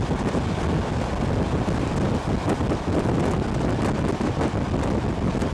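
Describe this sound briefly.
Steady noise of a moving train heard from an open carriage window, mostly wind buffeting the microphone over the running rumble of the train.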